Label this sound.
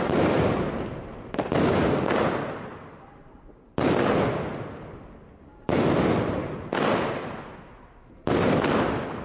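firework battery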